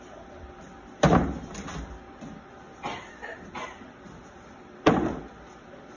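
Cornhole bean bags landing with loud thuds on a wooden cornhole board, once about a second in and again about five seconds in, with a few softer knocks in between.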